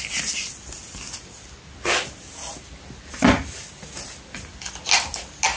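Handling noise from gloved hands setting up a USB charger, an inline USB meter and a cable: a rustle at the start, a single knock about three and a half seconds in that is the loudest sound, and two short clicks near the end as the parts are fitted together.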